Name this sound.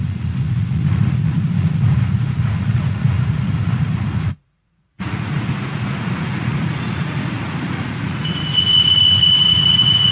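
room ambience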